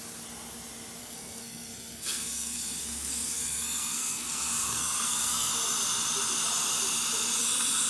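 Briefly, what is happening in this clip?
Dental suction tip hissing as it draws air and water from the mouth.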